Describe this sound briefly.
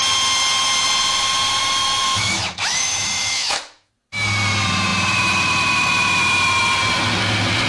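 Electric drill with a twist bit boring a hole through a thick steel plate: the motor whines up to speed and runs steadily, stops briefly.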